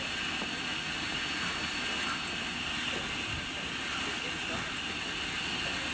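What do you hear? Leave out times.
Steam locomotive No. 734, a 2-8-0, venting steam with a steady, loud hiss.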